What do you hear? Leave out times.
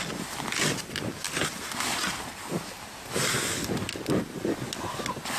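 Snow shovel repeatedly scraping, chopping and crunching into packed snow, several uneven strokes.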